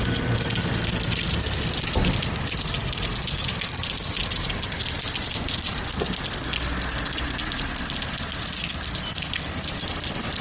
Er besteht aus zwei Hälften eines Findlings. Aus der oberen Hälfte tropft Wasser auf die untere. Dies soll an den mittelalterlichen Bergbau in der Region erinnern. Zusätzlich ein paar Busse, die am Platz vorbeifahren, eine Autotür, Vögel./
It consists of two halves of a boulder. Water dripping from the upper half to the lower. This is reminiscent of the medieval mining in the region. In addition, a few buses that past the square, a car door, birds.